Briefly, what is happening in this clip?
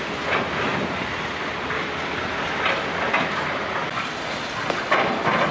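Doosan hydraulic excavator demolishing a concrete building.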